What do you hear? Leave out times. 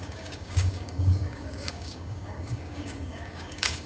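Kitchen knife cutting florets off a raw cauliflower head, with irregular crisp snaps as the blade goes through the stems.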